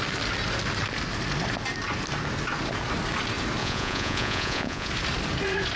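Steady crackling, rattling noise of an open cart rolling over pavement, with a few sharp knocks about one and a half, two and a half and four and a half seconds in.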